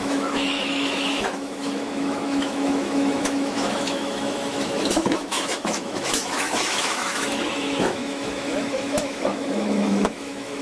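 Automated factory line machinery running: a steady hum with a short hiss, then a cluster of clicks and knocks in the middle, and the sound drops somewhat about ten seconds in.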